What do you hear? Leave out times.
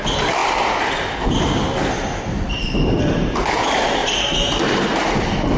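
Squash rally: a squash ball is struck by rackets and cracks off the walls again and again at irregular intervals, with court shoes squeaking and footfalls on the wooden floor between hits.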